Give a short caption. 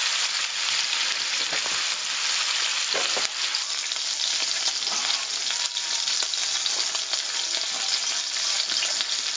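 Pieces of meat sizzling on a grill pan over a portable gas burner.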